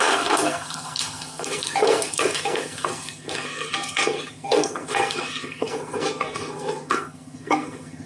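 Wooden spatula stirring and scraping against the bottom of an aluminium pressure cooker, irregular scrapes and light knocks, with whole spices and cumin seeds frying in oil underneath.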